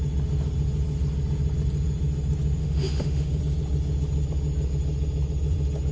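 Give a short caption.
Steady low mechanical hum that runs unchanged throughout.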